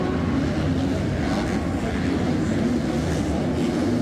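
A pack of 250cc four-stroke supercross motorcycles running around a stadium dirt track, their engines overlapping in a loud, steady drone with notes shifting up and down in pitch as the riders work the throttle.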